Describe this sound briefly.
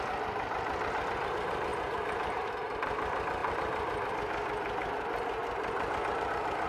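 Vladimirets T-25 tractor's two-cylinder air-cooled diesel running steadily with an even chugging beat.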